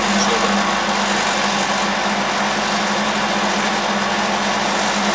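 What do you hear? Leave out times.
Volvo 142S rally car's four-cylinder engine idling steadily, heard from inside the cabin.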